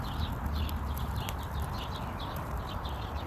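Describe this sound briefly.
Wood fire of small sticks crackling and popping irregularly, over a low rumble.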